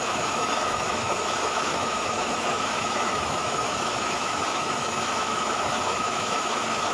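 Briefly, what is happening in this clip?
Mini portable borewell drilling machine running steadily while drilling, with a continuous mechanical rattle and a steady high whine.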